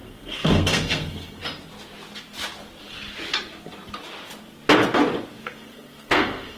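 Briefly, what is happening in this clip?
Wooden doors being handled and swung.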